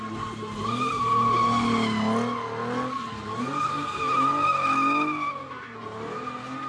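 Nissan Z sports car doing donuts: its tyres squeal steadily in a long high-pitched screech while the engine revs rise and fall with the throttle.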